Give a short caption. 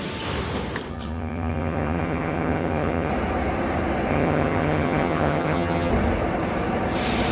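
Metrovagonmash 81-717/714 metro train at a station platform, a steady rumble and hiss.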